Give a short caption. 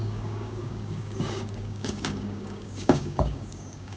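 Handling sounds of a painted canvas being tilted and lowered back onto its plastic cup supports: a few light taps and knocks.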